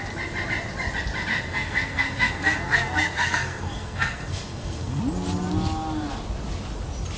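Cattle mooing: a drawn-out low call that rises in pitch and holds for about a second, about five seconds in, with shorter calls before it. A steady, high, fast-pulsing chirr runs through the first half.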